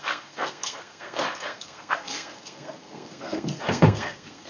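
A puppy play-fighting with another dog: a quick run of short dog noises and scuffles, the loudest about three and a half seconds in.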